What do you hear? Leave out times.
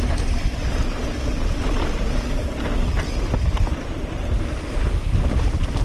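Mountain bike descending a dirt trail: wind buffeting the GoPro's microphone and tyres running over dirt, with scattered sharp clicks from the bike.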